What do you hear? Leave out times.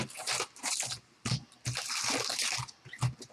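Foil wrappers of baseball card packs crinkling and tearing as the packs are ripped open and handled, in irregular bursts of crackle with short pauses between them. Between bursts, stacks of cards are handled.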